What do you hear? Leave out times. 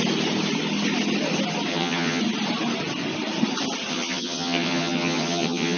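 Steady hiss of rain with car engines running at idle underneath.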